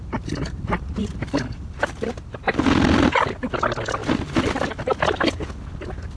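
Knocks, clicks and rustling as people move about and handle things on the cardboard floor of a fort while laying a rug, with a louder scuffing burst just after two and a half seconds in.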